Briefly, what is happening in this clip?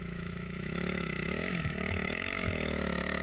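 Motorcycle engine running at a steady idle.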